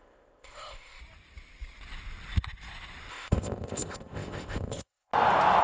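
Action-camera audio from a ski run, spliced in short clips with abrupt cuts to silence. Near the end comes a loud steady rush of wind on the camera's microphone as the skier goes down the slope.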